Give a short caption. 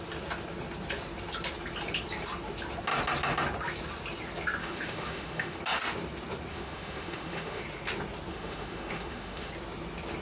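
Kitchen handling sounds while liquid yeast is added to a mead must: scattered clicks, taps and knocks of containers, with some liquid trickling and dripping, over a steady low hum.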